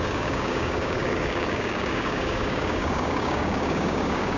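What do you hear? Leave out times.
UH-60 Black Hawk helicopter on its approach to land, with a steady noise of rotor and turbines.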